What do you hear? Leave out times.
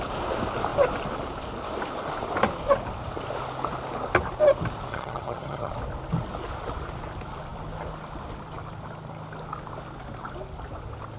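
Small waves lapping against the hull of a small fishing boat as it rocks.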